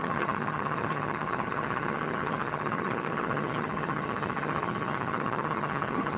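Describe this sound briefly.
Engine of a mini backhoe running steadily while its hydraulic boom and bucket are worked to dig soil.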